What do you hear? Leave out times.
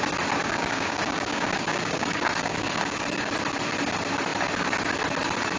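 Lottery draw machine mixing its plastic balls: a dense, steady clatter of balls tumbling against the clear acrylic drum, over a constant mechanical running noise.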